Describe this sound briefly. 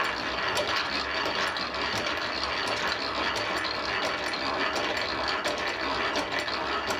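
Silver Mfg Co hand-cranked blacksmith drill press being cranked steadily, its gears and feed ratchet clicking rapidly and without a break as a 3/8-inch bit bores into steel bar.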